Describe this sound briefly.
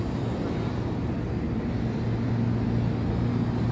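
Downtown street noise of traffic and construction.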